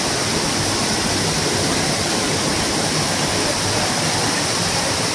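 Waterfall and the rocky stream below it: a steady, loud rush of falling and tumbling water.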